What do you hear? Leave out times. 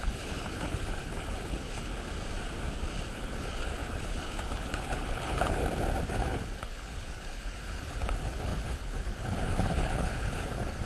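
Wind rushing over the microphone with surf washing over a shallow beach.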